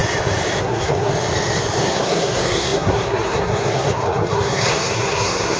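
The six small geared FC-140 electric motors of a cardboard RC model warship running steadily at speed, a constant even drone.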